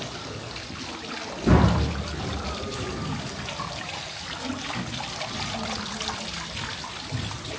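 Running water trickling steadily, with one sudden low thump about two seconds in.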